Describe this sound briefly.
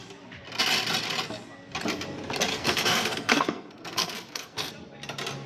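Foosball table in play: the metal rods slide and spin and the player figures knock the ball against the wooden sides, giving rapid clacking and rattling in several loud spells with short lulls between them.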